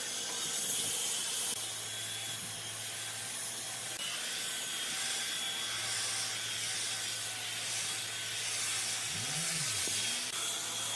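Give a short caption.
Handheld electric belt sander running over a hardwood door frame, a steady abrasive hiss with a faint motor whine.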